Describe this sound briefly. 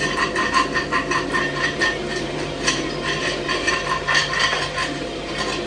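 A pastry brush working over a removable waffle-maker plate, making light, irregular scrapes and small clicks against the plate.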